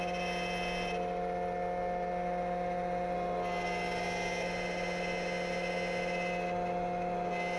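XTOOL automatic key cutting machine running steadily, its cutter milling a car key blade with a constant whine. The higher hiss of the cut drops away twice, about a second in and near the end, and comes back.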